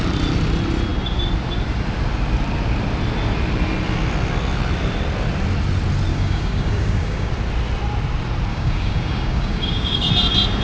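Steady city street traffic: vehicle engines running and passing in a continuous low rumble. About nine and a half seconds in there is a brief cluster of high-pitched pulsed tones.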